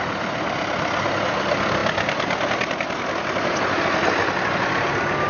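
Farm tractor's diesel engine running steadily as the tractor drives past close by.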